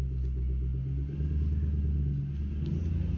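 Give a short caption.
Late 20-series Toyota Celsior's V8 rumbling at low revs through its quad-tip exhaust as the car pulls away slowly.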